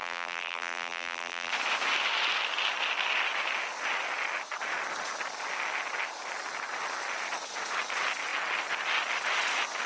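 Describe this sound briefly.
Dual-sport dirt bike running steadily while riding a dirt trail, its engine and the ride noise blended with wind rushing over the on-bike microphone.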